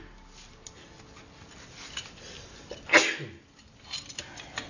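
Small metal clicks and taps as rear drum brake parts are fitted by hand with pliers, the parking-brake cable being hooked to the shoe. About three seconds in there is one short, loud burst of breath from the mechanic.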